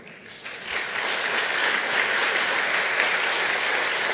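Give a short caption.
Audience applauding.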